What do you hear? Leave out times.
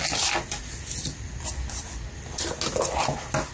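Paper banknotes and a clear plastic binder envelope being handled.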